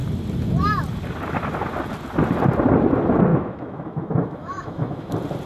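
Thunder rolling from a large thunderstorm: a continuous low rumble that swells about two seconds in and then dies back unevenly.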